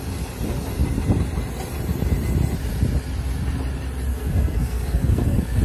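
Komatsu PC200 hydraulic excavator's six-cylinder diesel engine running steadily under work, with irregular knocks and clanks from the machine throughout.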